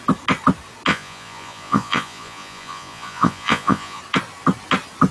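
A stylus tapping on a pen tablet while words are handwritten: about fourteen short, sharp clicks, irregularly spaced in small clusters, with a pause of about a second in the middle.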